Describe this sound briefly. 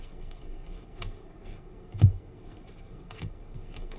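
A stack of NBA Hoops basketball trading cards flicked through by hand, each card slid off the front of the stack with a light tick, plus three louder knocks spread through.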